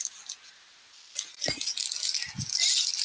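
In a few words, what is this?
rustling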